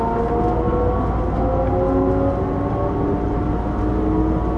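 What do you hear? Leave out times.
Osaka Metro 66 series subway train's traction motors whining in several tones that climb slowly in pitch as the train picks up speed.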